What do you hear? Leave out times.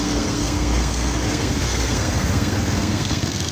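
Street traffic: motorcycle engines running as motorbikes pass close by, over a steady background of traffic noise.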